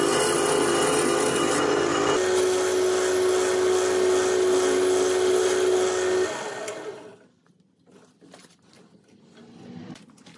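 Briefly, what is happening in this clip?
Jet wood lathe motor running while a turning tool cuts a spinning wooden blank, the rasping of the cut over the motor's steady hum.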